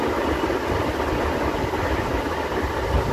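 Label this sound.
background hum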